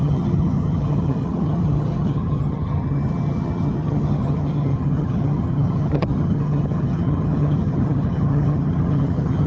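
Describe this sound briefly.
Steady low rumble of a vehicle in motion.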